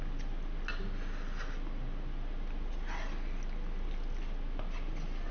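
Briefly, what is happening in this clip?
A fork clinking and scraping against a dish while pasta is eaten, with a few light clicks scattered through, over a steady low hum.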